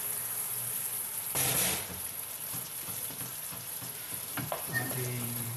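Whole chicken sizzling in oil in an open pot, a steady high hiss. About one and a half seconds in, a brief loud double clatter as the glass pot lid is set down.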